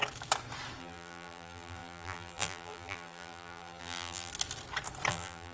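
Eastern Japanese common toads' feet and bodies knocking and scraping against a plastic feeding tray as they shift about: a few sharp clicks in the first second, a single click about two and a half seconds in, and a quick flurry of clicks near the end.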